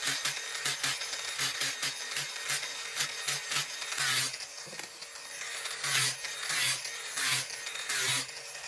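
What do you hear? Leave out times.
Cordless angle grinder running with an abrasive disc, grinding down a thin wooden stick to slim it into a dowel, in a run of rasping passes with a few louder surges where the wood bites harder.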